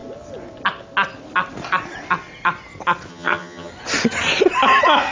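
Short animal calls repeated evenly, about eight of them in under three seconds, followed near the end by a denser tangle of calls.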